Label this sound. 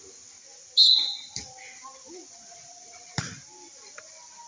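whistle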